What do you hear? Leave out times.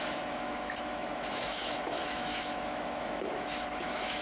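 Soaked foxtail millet and moong dal, with their soaking water, poured and scraped from a bowl into a cooker pot: soft wet sloshing and squishing, with a few light knocks.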